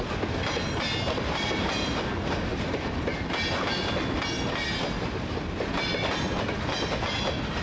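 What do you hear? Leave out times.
Loaded freight train of covered hopper and box cars rolling past, steel wheels running loud and steady on the rails with repeated clicks as the trucks cross the rail joints.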